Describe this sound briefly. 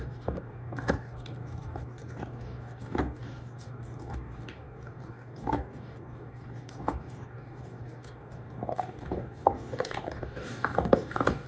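German shorthaired pointer gnawing on a beef soup bone.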